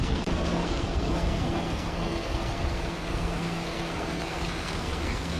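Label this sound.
wind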